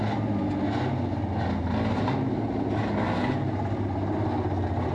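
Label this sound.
car engine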